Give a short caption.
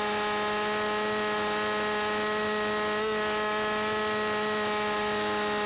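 Small model-aircraft engine running at a steady high-pitched drone, picked up by a camera mounted on board the model in flight.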